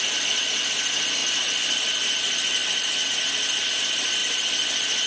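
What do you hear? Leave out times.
Metal lathe running steadily with a constant whine while a small hand file scrapes against the spinning locomotive wheel.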